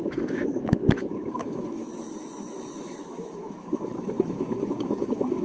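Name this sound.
scuba regulator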